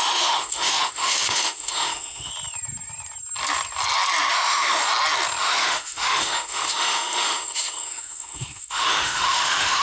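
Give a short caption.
Tethered high-aspect-ratio carbon-fibre kite wing and its line rushing through the air in figure-eights.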